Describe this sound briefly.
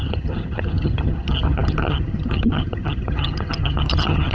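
Underwater ambience picked up by a submerged camera: a steady low rumble with many scattered crackling clicks.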